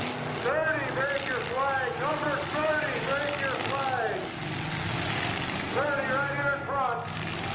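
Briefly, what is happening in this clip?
Several full-size demolition derby cars' engines running hard together, with repeated revs rising and falling in pitch as the cars push and ram on the dirt arena.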